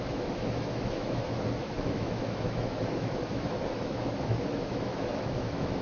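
Steady room noise of a large hall: an even hiss with a faint low hum and no distinct events.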